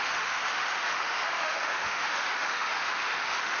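Audience applauding steadily in a large hall, stopping abruptly at the very end.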